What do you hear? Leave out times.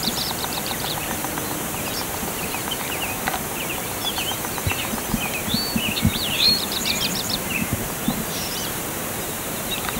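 Songbirds chirping and trilling: many short high calls and quick trills scattered throughout, over a steady faint hiss, with occasional soft low thumps.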